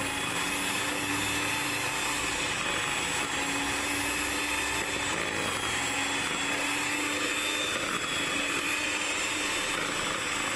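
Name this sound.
hand mixer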